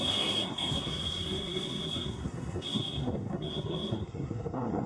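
A vehicle horn sounding: one long blast of about two seconds, then two short beeps a little after two and a half and three and a half seconds in, over the steady engine and road noise of a vehicle driving along.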